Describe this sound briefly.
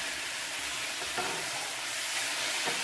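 Raw chicken pieces go into a hot nonstick pan of sautéed curry paste.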